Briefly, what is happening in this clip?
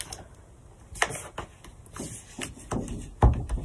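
A sheet of paper being folded and creased by hand: quiet, irregular rustling and sliding, with sharp taps as the folds are pressed flat.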